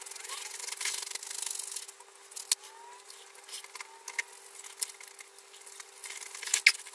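Cloth rubbing polishing compound over a cured epoxy resin surface, sped up: faint scratchy rubbing broken by scattered small clicks, with one sharper click about six and a half seconds in.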